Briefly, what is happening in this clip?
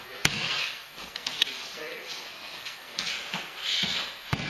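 Aikido breakfalls on a padded tatami mat.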